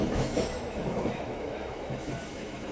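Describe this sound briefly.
Passenger train running on rails, heard from its rear carriage: a steady rolling rumble.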